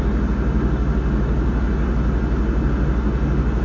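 Steady low rumbling hum with a fast, even pulsing and a faint hiss above it: background room noise in a pause between words.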